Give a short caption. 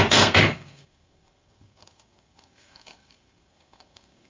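Hand tools cutting and scraping wood in separate short bouts. First comes a soft scraping.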